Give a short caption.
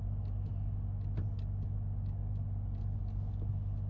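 Chevrolet Silverado pickup standing and idling, heard from inside the cab as a steady low drone.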